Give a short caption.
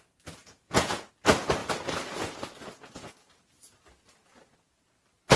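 Mylar foil balloon crinkling and rustling in uneven bursts as it is handled.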